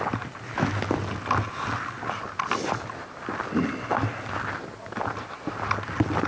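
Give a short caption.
Footsteps of a person walking over thin snow on the ground, beside a leashed dog: a steady run of short, irregular steps.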